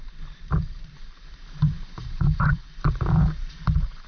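Small sea waves splashing and sloshing against shoreline rocks in a series of irregular splashes, the longest near the end, over a steady low rumble of wind and surf.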